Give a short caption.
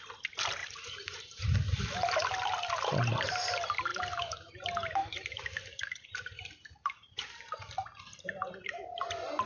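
Wet mud, twigs and small fish being sifted by hand in a fine-mesh net: dripping water and squelching, with scattered sharp clicks and knocks as debris is moved.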